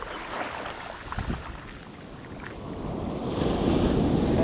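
Surf breaking and washing up the beach, growing louder about three seconds in, with wind buffeting the microphone.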